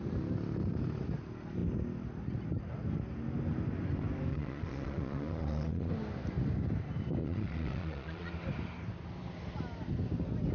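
Many people talking at once, an indistinct babble of overlapping voices, with wind rumbling on the microphone.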